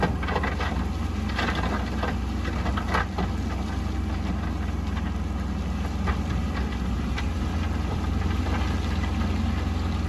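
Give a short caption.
Heavy diesel earthmoving machines, a wheel loader and a dump truck, running under load with a deep, steady engine rumble.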